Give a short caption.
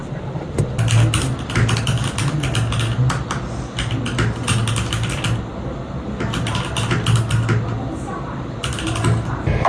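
Typing on a mechanical keyboard.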